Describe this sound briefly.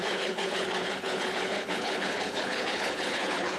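Quarry Hunslet 0-4-0 saddle-tank narrow-gauge steam locomotive working a short slate train uphill past the listener, its exhaust beating quickly and evenly, with the slate wagons rattling along the rails behind it.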